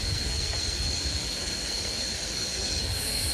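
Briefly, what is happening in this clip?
Forest ambience: a steady high-pitched insect drone over a soft wash of flowing river water.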